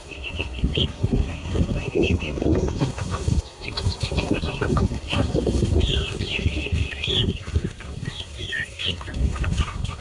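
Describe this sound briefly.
A flock of hens clucking and murmuring in short, repeated calls, close by, over irregular low rustling and bumping near the microphone.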